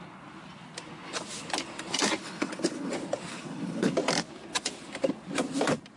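Plastic clicks and knocks from a minivan's centre-console cup-holder tray being pulled out and handled: a string of separate sharp knocks, the loudest about four seconds in.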